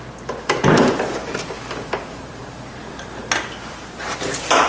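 Plastic clicks and knocks of a wiring harness and its clips being worked loose from a plastic windshield washer fluid reservoir: a sharp knock about a second in, then small scattered clicks and two more knocks near the end.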